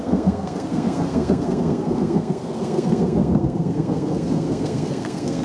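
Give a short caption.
Thunder.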